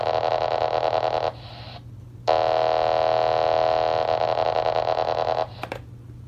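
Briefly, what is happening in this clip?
Handheld scanner radio picking up the RadioShack paging transmitter's 27.255 MHz signal.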